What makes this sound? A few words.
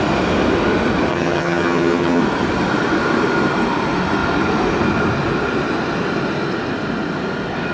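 tram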